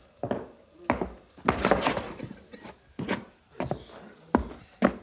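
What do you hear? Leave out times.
Footsteps and irregular knocks on the wooden floor and bunks of a barracks, with shuffling and rustling, from a film soundtrack.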